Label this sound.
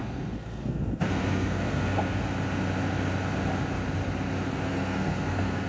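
diesel engine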